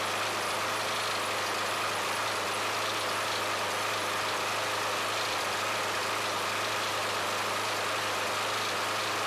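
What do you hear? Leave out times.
Briggs & Stratton 6¾ hp single-cylinder lawn mower engine running steadily at high speed, set around 3300 rpm.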